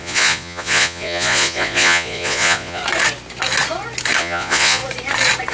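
Wooden pepper mill grinding black peppercorns: faint, crunching clicks about two a second as the mill is twisted.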